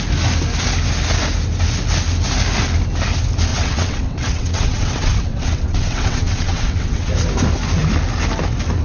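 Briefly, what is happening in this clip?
Aluminium foil crinkling and rustling in irregular crackles as it is folded and wrapped around roast meat by gloved hands.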